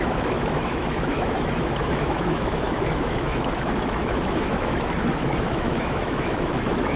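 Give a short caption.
Shallow stream rushing over rocks, a steady even noise of running water, with splashing from a small RC crawler's wheels driving through it.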